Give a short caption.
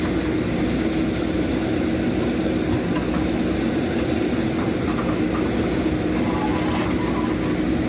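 JCB backhoe loader's diesel engine running steadily under load with a constant hum from the machine, as the backhoe arm digs and drags earth and stones.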